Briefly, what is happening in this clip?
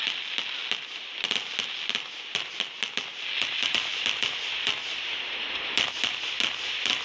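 Aerial fireworks shells bursting in a fast barrage.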